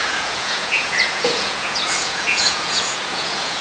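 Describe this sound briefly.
Morning birdsong: many small birds chirping and calling throughout.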